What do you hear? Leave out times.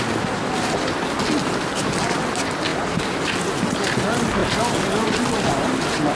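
Several people talking indistinctly among themselves, with scattered footsteps of people in waders crunching on gravel over a steady background rush.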